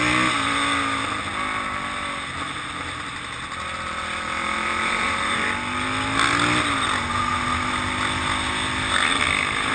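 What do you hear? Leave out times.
Polaris Outlaw 500 quad's single-cylinder four-stroke engine running at speed, its pitch rising and falling several times as it accelerates and eases off, with steady wind rush over the microphone.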